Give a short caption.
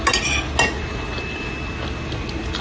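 Cutlery clinking against a plate.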